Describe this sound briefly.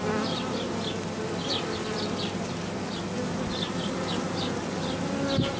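Honeybees buzzing at a hive entrance in a steady hum.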